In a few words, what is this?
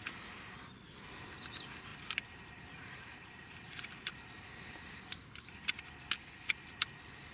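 rifle magazine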